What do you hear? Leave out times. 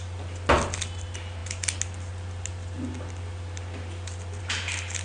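Plastic Rubik's cube being turned quickly by hand: scattered clicks and clacks of the layers snapping round.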